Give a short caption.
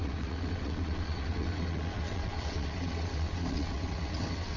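Freight train passing.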